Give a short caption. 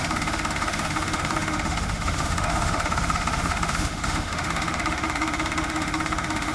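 Swaraj 744XT tractor's three-cylinder, naturally aspirated diesel engine running steadily.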